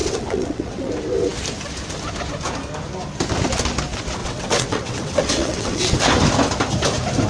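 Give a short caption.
Domestic pigeons cooing repeatedly in low, wavering calls, with scattered short clicks and knocks.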